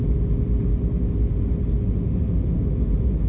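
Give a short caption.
Airbus A320 cabin noise in flight: the steady low roar of the engines and airflow, heard from a window seat beside the wing.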